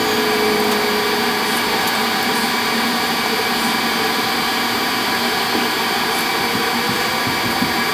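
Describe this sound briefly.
Steady background hum and hiss of room noise, with several steady tones, like a fan or air conditioner running.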